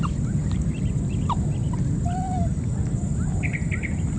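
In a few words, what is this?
monkey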